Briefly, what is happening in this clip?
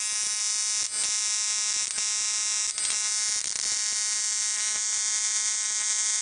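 Flyback transformer on a 555-timer ignition-coil driver running with a steady high-pitched buzz and a hiss of corona discharge at its high-voltage lead, with a few faint snaps.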